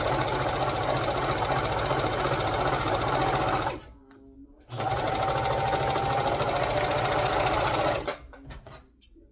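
Electric sewing machine stitching at a steady speed in two runs of about four seconds each, with a pause of about a second between them; it stops a little before the end.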